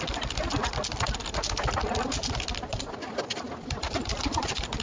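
A person slurping and chewing noodles close to the microphone: a dense, irregular run of wet mouth clicks and smacks.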